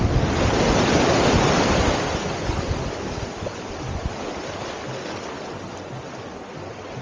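Small waves washing up the sand at the water's edge. One wash swells to its loudest about one and a half seconds in, then eases off, with wind buffeting the microphone.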